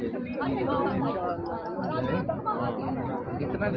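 Several people talking over one another in close-up conversational chatter, mostly women's voices.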